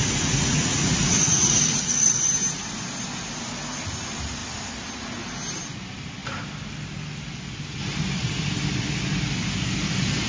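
Double-head aluminium mitre saw running, its blade motors giving a steady high whine, with a louder harsh screech about a second in as the blades cut an aluminium profile. It goes quieter for a few seconds, then a rushing noise builds toward the end.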